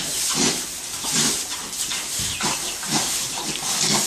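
Oxford Sandy and Black pigs grunting as they root in straw bedding. The grunts are short and come in quick succession, about one or two a second, over a light rustle of straw.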